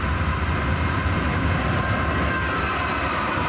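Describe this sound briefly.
Diesel freight trains approaching on the line.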